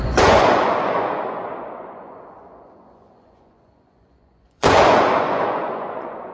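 Two shots from a Ruger MAX-9 9mm pistol, about four and a half seconds apart. Each sharp crack is followed by a long echo in the indoor range that dies away over a couple of seconds.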